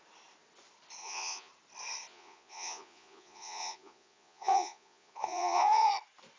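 Six-month-old baby babbling: a run of short, soft syllables about one every three-quarters of a second, then a louder, longer vocalisation with the pitch rising and falling near the end.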